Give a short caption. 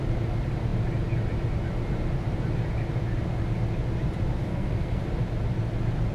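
Flight-deck noise of a Boeing 747 in the climb: a steady rush of air and engine noise with an even low hum, unchanging throughout.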